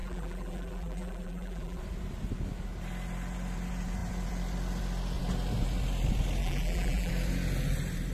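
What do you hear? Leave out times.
Yanmar compact diesel tractor running steadily under load while its rear rotary tiller churns the soil.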